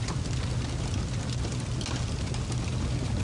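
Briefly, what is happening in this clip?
A steady, low, rumbling ambience noise with sparse, irregular crackling ticks scattered through it, a sleep-ambience bed of the rain or fire kind.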